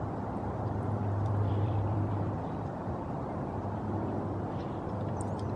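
Steady low rumble of distant vehicle traffic with a low hum, swelling slightly about one and a half seconds in.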